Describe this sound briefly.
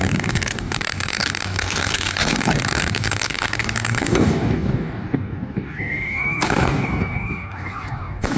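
Fireworks going off.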